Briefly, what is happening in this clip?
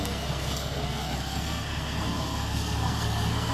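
Nissan Patrol 4WD ute's engine running at low revs as it crawls over rough, rutted ground, growing gradually louder as it nears. A few short knocks and clunks sound over it.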